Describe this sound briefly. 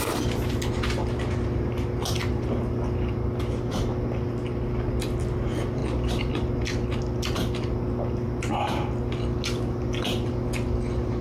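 Eating noodle soup with wooden chopsticks: scattered clicks and chewing sounds.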